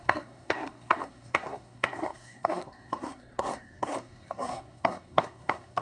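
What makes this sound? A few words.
cutting board scraping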